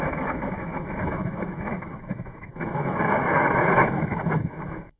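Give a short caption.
Small electric motor and gears of a toy RC rock crawler running as it drives over bare rock.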